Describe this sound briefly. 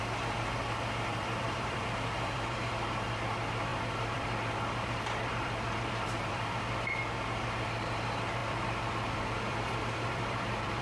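Fire engine running at the scene: a steady low mechanical drone with a strong hum.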